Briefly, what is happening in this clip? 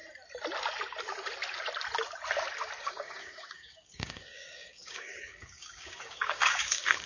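River water sloshing and trickling around someone wading waist-deep.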